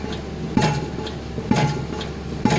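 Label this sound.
pile driver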